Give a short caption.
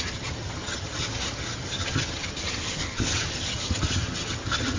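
Kitchen paper rubbing over the painted plastic underside of a 1/48 scale model aircraft, wiping off a dried weathering wash.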